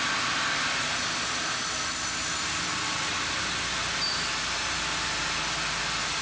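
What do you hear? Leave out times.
Large vertical band sawmill running steadily as its carriage feeds a monkeypod (rain tree) log through the blade, a loud, even machine noise with a constant hum.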